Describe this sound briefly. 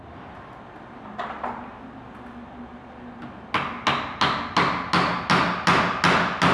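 Plastic-faced hammer tapping a wedge shim in between the door frame's top rail and the header: one light knock.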